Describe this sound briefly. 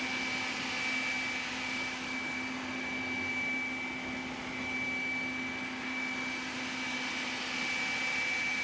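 Leaf blower switched on and running steadily, a high whine over a rushing blast of air, as it blows out popcorn fed in from a bucket above.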